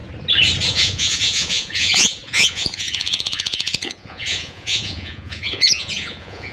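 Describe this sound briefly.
Lovebirds chattering and chirping: a dense run of shrill, high chirps and squawks with short lulls.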